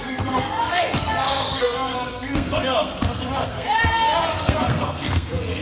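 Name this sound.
scoreboard horn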